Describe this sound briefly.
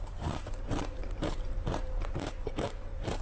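Hard ice cubes coated in matcha powder being bitten and chewed close to a clip-on microphone.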